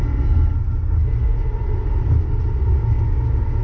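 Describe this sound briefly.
Uijeongbu light rail train (Siemens VAL 208 rubber-tyred car) running between stations, heard from inside the car: a steady low rumble with a motor whine and a few faint clicks.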